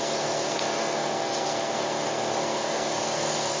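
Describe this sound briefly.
Gravity-feed spray gun hissing steadily as it lays a coat of black paint.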